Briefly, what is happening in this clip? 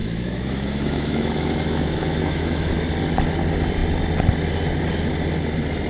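Motorized hang glider trike's engine and pusher propeller running.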